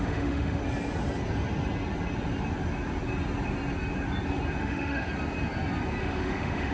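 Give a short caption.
Deutsche Bahn ICE high-speed train rolling past close by: a steady rumble of wheels on rails with a faint hum.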